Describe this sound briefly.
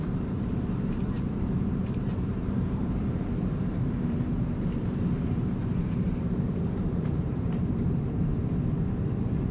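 Steady city street traffic: a constant low hum of running vehicle engines.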